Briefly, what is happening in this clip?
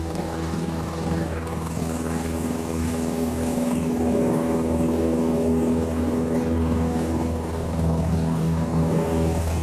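Cessna's single piston engine and propeller droning steadily, heard from inside the cabin in flight.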